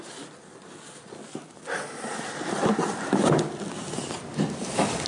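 A large cardboard box being handled and turned over on a tabletop: soft scrapes and rustles of the box against hands and table, with one sharp knock about three and a half seconds in.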